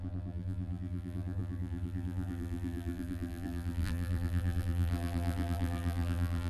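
Honda Pilot's 3.5-litre V6 running in gear with the wheels turning freely off the ground, a steady low throb; the owner says the engine has a misfire. A sharp click sounds about four seconds in.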